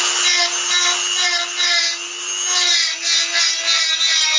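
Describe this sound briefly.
Hand-held rotary tool with a burr grinding down the rusted pivot rivet of a gardening tool.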